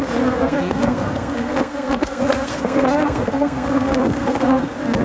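Loud, steady buzzing of a large number of honey bees swirling around an opened hive, a colony the beekeeper calls aggressive, with a few light knocks as frames are handled.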